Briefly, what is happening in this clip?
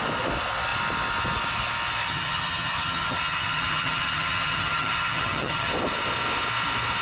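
Hermetic air-conditioning compressor running without pumping: a steady hum under a high whine, with a few knocks.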